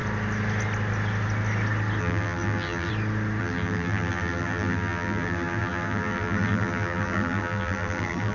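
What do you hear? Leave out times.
Steady low mechanical or electrical hum with a deep base tone and a higher overtone, swelling and easing slightly in loudness.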